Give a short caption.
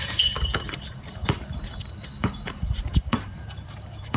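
Basketball bouncing on a hard outdoor court as a player dribbles.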